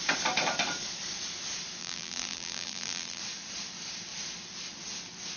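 Vegetables sizzling in a frying pan on a gas range, with a spatula stirring and scraping the pan in a regular run of about three strokes a second. A few sharp clinks about half a second in and a single knock of metal near the end.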